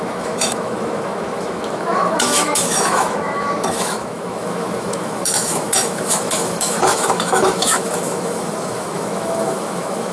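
Metal spatula scraping and clinking against a metal kadhai as paneer cubes are stirred through a thick masala gravy, in irregular bursts that cluster twice. A soft sizzle from the cooking gravy runs underneath.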